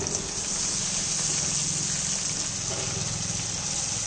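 Sliced onion, green chilli, garlic and ginger sizzling steadily in hot oil in a large iron kadhai, with a constant low rush from the gas burner flame underneath.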